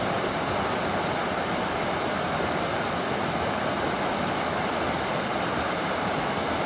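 Steady rush of a shallow river running over rocks, an even noise that does not change.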